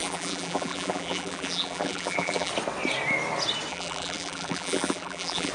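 Knees, hands and bodies shuffling and knocking on foam mats, with cotton gi rustling, as two people grapple on their knees, and a louder thump near the end as one is taken down onto the mat. Birds chirp faintly in the background.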